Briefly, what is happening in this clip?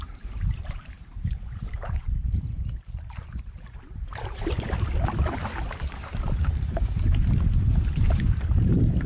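Kayak paddle dipping and dripping water in short, regular strokes.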